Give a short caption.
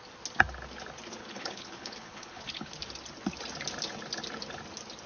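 Water poured on the outside of a car door's window, trickling and dripping down inside the door shell onto the sheet metal: a sign that water gets past the window seal into the door.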